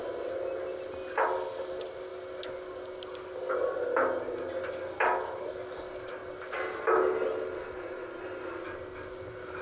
Tallinn, Baltijaam electrical pole - Tallinn, Baltijaam electrical pole (recorded w/ kessu karu)
hidden sound, contact mic recording of a tower holding electrical wires outside Nehatu Café at Tallinn's main train station
Tallinn, Estonia